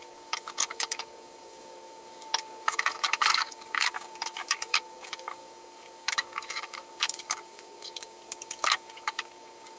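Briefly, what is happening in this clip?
Steel router bits clinking as they are handled and set down on a wooden board and benchtop, along with the clatter of their plastic packaging, in irregular clusters of sharp clicks. A faint steady hum runs underneath.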